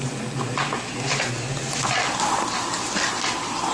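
Small plastic caps and a plastic tub clicking and tapping on a tile floor as a baby handles them, about seven light knocks spread irregularly, over a low steady hum.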